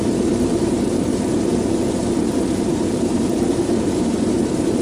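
Steady low rumble with a hiss from a stopped police cruiser's idling engine, heard through the dash camera, with no distinct events.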